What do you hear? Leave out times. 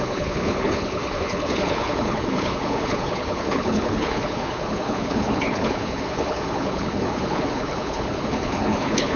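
Drum-type ginger washing machine running: a steady mechanical hum with water spraying inside the drum, and scattered small knocks of ginger tumbling and dropping out of the chute.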